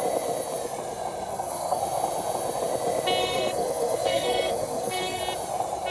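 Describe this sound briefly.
Steady whine of a radio-controlled model truck's electric drive motor and gearing working under load.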